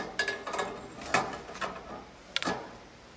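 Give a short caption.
Hand assembly of electric scooter parts.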